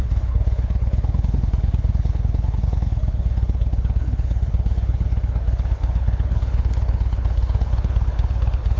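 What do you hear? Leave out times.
Cruiser motorcycle engine running at low speed as the bike pulls away.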